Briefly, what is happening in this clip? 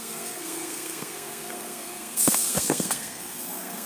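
Automatic car wash machinery running steadily with a hum of several held tones, heard from inside the car, with water streaming over the glass.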